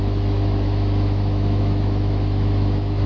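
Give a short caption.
Animal powder feed production line running: electric-motor-driven feed machinery giving a loud, steady drone with a strong low hum, as feed powder is discharged from the hopper into sacks.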